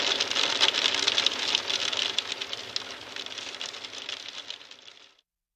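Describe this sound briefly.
A heavy shower pattering densely on a surface, a close crackle of many small hits.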